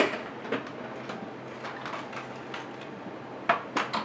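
Sharp knocks and clatters of food-prep utensils and equipment: a loud knock right at the start, a lighter one just after, and three quick knocks near the end, over a steady low room hum.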